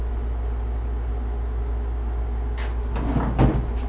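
Short metal clicks and clunks of a round brass bar being set into a steel bench vise and clamped, the loudest knock about three and a half seconds in, over a steady low hum.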